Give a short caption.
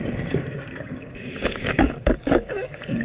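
Underwater bubbling and gurgling, most likely a scuba diver's exhaled bubbles rising past the camera housing.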